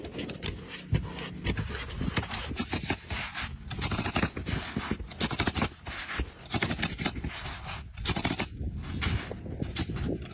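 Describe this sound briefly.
Pneumatic coil roofing nailer driving nails through asphalt shingles: a sharp shot for each nail, fired in quick runs over and over, with scraping as shingles are slid into place.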